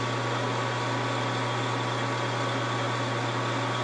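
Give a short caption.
Metal lathe running steadily with a low hum and a faint high whine as a cut is taken in a billet aluminum water tee.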